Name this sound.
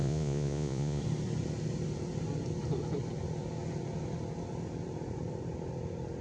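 engine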